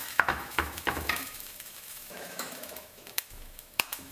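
Kelp and day-lily strips sizzling in oil in a hot nonstick frying pan, stirred quickly with a wooden spatula. The spatula scrapes and knocks against the pan at irregular moments, with sharp clicks about half a second in and again near the end.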